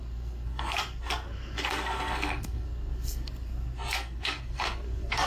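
Battery-powered Multilaser Crazy Donut cat toy running: its small geared motor turns a feather around inside the plastic dome, making a steady low hum with irregular clicks and short rattling bursts.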